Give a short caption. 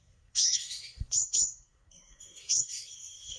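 Sunbird calling.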